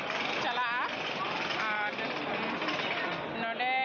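A voice talking in short bursts over a loud, steady din of railway station background noise.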